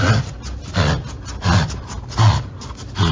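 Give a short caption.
French bulldog breathing noisily through its nose with a toy held in its mouth.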